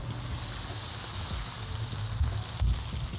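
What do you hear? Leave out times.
Roast chicken's juices sizzling in a hot metal roasting pan just out of the oven.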